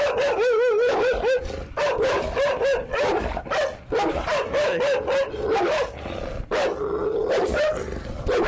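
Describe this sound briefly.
Large bully-cross guard dog barking aggressively in rapid, almost unbroken volleys, snarling between barks. It is a territorial display at a person reaching toward its fence.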